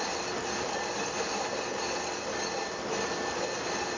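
Accu-Turn 8944 brake lathe running with a brake drum spinning on its arbor: a steady, loud metallic whir and ringing howl, unbroken throughout, with a few sustained tones over it.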